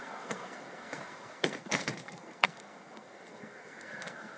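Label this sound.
camera handling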